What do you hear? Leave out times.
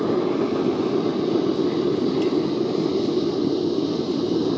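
Propane burner roaring into a homemade bucket foundry furnace, heating a crucible to melt aluminum.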